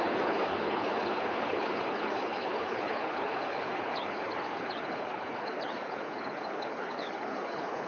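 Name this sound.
train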